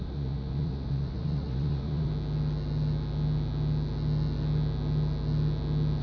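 Steady low electrical hum with a slight even wobble, and a faint high whine above it.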